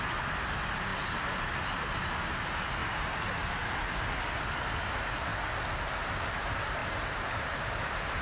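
Steady, even rushing background noise at a constant level, with no distinct events in it.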